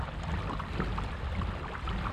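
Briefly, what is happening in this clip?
Water splashing and lapping against the hull of a pedal-drive kayak under way.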